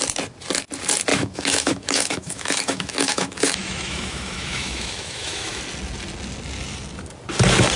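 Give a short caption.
Hands squeezing, pulling apart and kneading slime and soft clay, making crackling, crinkling and tearing sounds.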